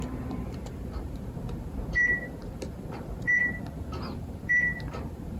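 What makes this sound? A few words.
air conditioner beep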